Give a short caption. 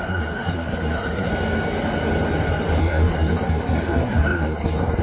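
Diesel freight locomotives approach and pass at slow speed, their engine rumble growing steadily louder as they near.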